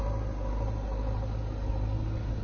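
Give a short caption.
JCB 3DX backhoe loader's diesel engine running steadily with slight swells as the backhoe digs soil.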